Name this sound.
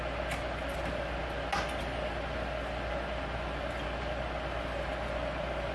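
garden seeder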